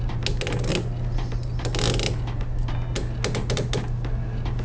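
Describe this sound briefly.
Irregular small clicks and rustles of hands pulling toothed rubber timing belts through a plastic belt clamp on a 3D printer's X carriage, over a steady low hum.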